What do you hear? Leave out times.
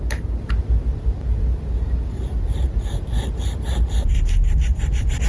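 Fingers handling a small scale-model spoked wheel with wire spokes.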